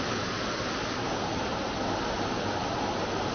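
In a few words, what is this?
stream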